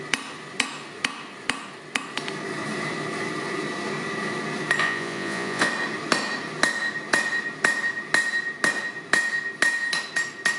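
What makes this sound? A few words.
hammer on anvil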